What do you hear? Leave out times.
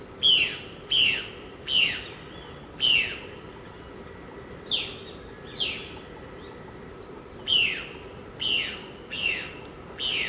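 A bird calling: about a dozen short, sharp notes, each sliding steeply down in pitch, given in loose groups of two to four with pauses between the groups.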